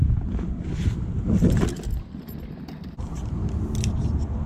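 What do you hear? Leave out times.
Handling noise: several sharp clicks and light rattling as an electric bike is stopped and parked and a fishing rod is handled, over a low wind rumble on the microphone.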